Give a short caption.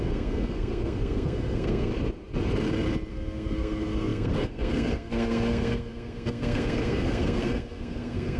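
Two-stroke 70cc-kitted Yamaha TZR 50 engine running under way, heard from the rider's seat, its pitch rising and falling with the throttle.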